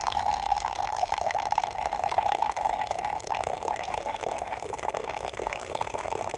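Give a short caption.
A thin, steady stream of coffee pouring into a cup and splashing into frothy coffee. It starts abruptly and runs without a break, its pitch rising slowly as the cup fills.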